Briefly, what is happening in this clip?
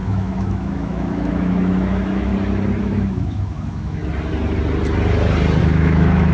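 A motor vehicle's engine humming steadily.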